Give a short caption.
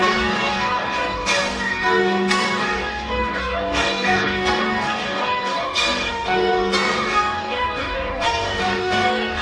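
Change ringing on a ring of six church bells, back three by Mears and Stainbank and front three by John Rudhall, tenor 13 cwt in F#, heard from outside the tower: an unbroken, even stream of bell strokes.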